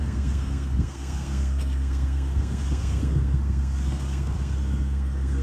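A small motorboat running at speed: wind buffeting the microphone over the steady low drone of the engine and the rush of water from the wake.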